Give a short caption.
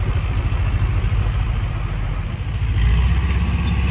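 Diesel engine of heavy earthmoving machinery running.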